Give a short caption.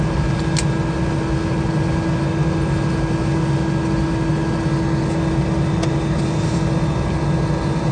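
Steady drone inside an Airbus A320's cabin on the ground after landing: the idling engines and the cabin air system, with a low hum and a few held tones.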